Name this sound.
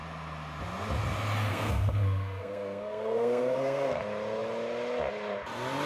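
car engine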